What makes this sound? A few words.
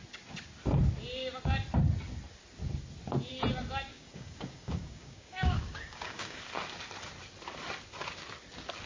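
horse hooves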